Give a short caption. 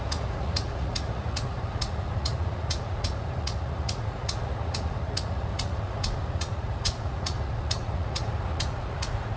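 Small diesel switcher locomotive running at low throttle as it slowly pulls a passenger car along a siding, a steady low rumble.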